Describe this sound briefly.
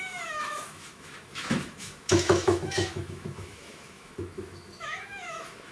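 A kitten meowing several times.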